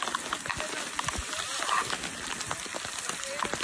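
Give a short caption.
Falling snow pattering faintly on the phone and clothing: an irregular crackle of small ticks.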